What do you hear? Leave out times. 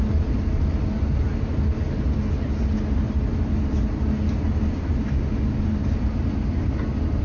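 Cabin noise inside an Airbus A350-900 with its Rolls-Royce Trent XWB engines at taxi idle: a steady low rumble with a constant hum.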